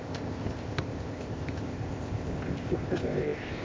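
Busy beach ambience: background chatter of beachgoers over a steady low rumble of wind on the microphone and surf, with a snatch of nearby voices about three seconds in.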